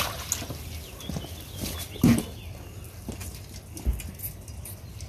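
Freshly stocked trout thrashing and splashing at the water's surface in a floating net pen, the splashing dying away after the first moments, with one sharp knock about two seconds in and a low thump later.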